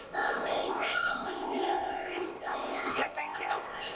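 Several children talking and calling out over one another in excited, high-pitched voices, with a brief shrill squeal about three seconds in.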